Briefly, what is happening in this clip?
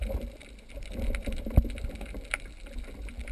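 Underwater sound muffled by a GoPro's waterproof housing: a low rumble of moving water with scattered sharp clicks and knocks.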